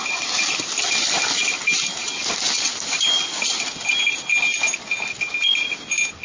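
Bells on grazing sheep and goats clanking and tinkling, many small ringing notes overlapping, fading away over the last second or so.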